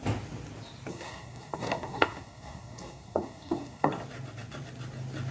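Wooden spatula stirring scrambled eggs in a metal wok, scraping and knocking against the pan several times, with a light sizzle underneath.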